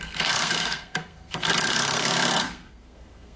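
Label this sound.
impact wrench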